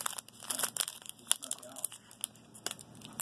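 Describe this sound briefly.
Foil wrapper of a 2008 Donruss Elite football card pack being torn open and crinkled by hand.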